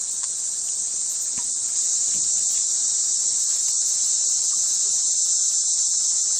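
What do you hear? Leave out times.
A chorus of insects making a steady, unbroken high-pitched buzz.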